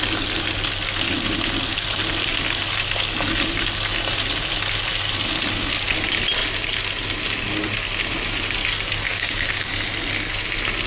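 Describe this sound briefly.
Large black tiger prawns frying in garlic-and-herb oil in a pan.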